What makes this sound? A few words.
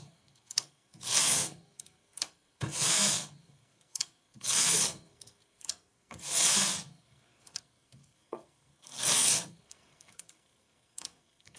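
knitting machine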